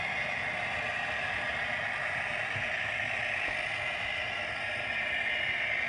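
OO gauge model train running along the track, a steady mechanical whirr of its small electric motor and gears with wheels on the rails.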